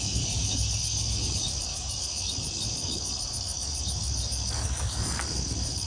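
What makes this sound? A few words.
insects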